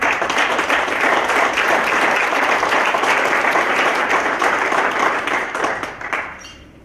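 Audience applauding, starting at once and dying away after about six seconds.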